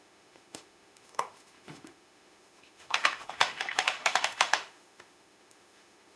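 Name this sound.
clicking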